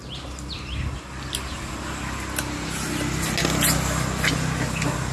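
A few faint sharp clicks of small clam shells being picked from a plate and eaten, over a low steady hum.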